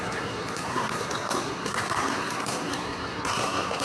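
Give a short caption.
Pickleball rally: paddles striking a plastic pickleball, about six sharp hits at uneven intervals, echoing in a large concrete-floored hall.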